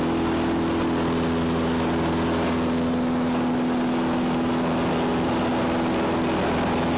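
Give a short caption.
Cessna Skyhawk's piston engine and propeller running steadily at climb power just after takeoff, a constant drone heard from inside the cabin.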